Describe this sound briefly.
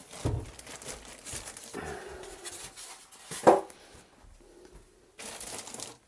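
Plastic bag and styrofoam packing being handled as a computer is unpacked: irregular crinkling and rustling.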